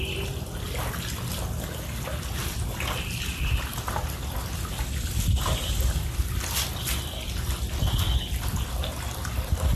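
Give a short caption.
Water from a garden hose trickling and splashing into a shallow metal tray as leafy greens are rinsed by hand, with scattered light clicks and knocks from handling.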